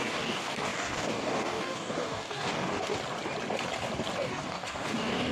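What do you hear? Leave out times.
Rohu fish thrashing and leaping in a long net pulled tight in the water, making continuous irregular splashing with many sharp slaps on the surface.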